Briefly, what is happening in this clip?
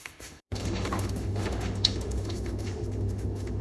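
Rapid, irregular clicking and tapping of a small animal's feet on a tiled floor.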